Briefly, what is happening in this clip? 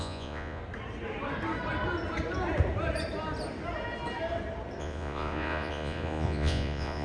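Basketball dribbled on a hardwood gym floor, its bounces echoing in the large hall, with the voices of players and spectators going on throughout.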